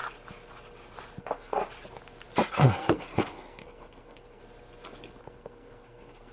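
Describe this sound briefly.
Plastic parts bags crinkling and small screws clicking as they are handled, with scattered light taps.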